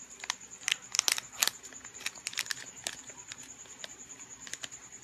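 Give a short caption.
Handling noise from a foil pregnancy-test pouch: scattered clicks and crinkles, in clusters.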